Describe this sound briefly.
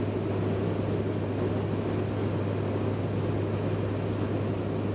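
Steady drone of a KC-130J Hercules tanker's four turboprop engines and propellers, heard from inside the aircraft during aerial refuelling: a constant low hum over dense rushing air noise, with no change in pitch or level.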